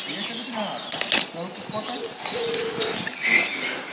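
Small birds chirping, with a quick cluster of three sharp clicks a little over a second in.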